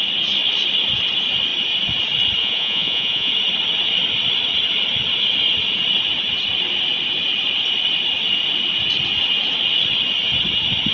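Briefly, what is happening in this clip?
Steady high-pitched hiss that does not change, with a few faint clicks.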